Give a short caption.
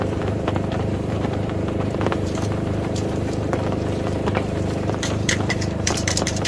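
Wood fire crackling under a wire grill grate, with clicks of metal tongs against the grate as steaks are moved, over a steady low mechanical hum.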